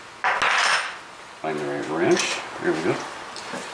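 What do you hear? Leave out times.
Metal hand tools clinking on the outboard's lower unit as a socket is set onto the shift-shaft lock nut: a couple of faint ticks.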